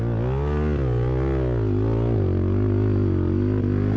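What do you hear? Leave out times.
Dirt bike engine revving up and down continuously under load, its pitch rising and falling with the throttle.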